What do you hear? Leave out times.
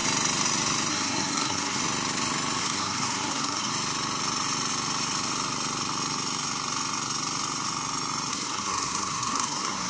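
Yamma 12 HP single-cylinder diesel engine of a walk-behind turtle tiller running steadily as it pulls through deep, sticky paddy mud.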